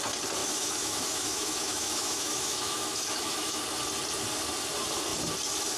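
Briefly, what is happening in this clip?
A puppy chewing and tearing at a cardboard panel.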